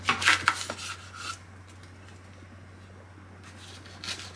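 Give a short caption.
Spoon and fork scraping and clinking against a ceramic bowl.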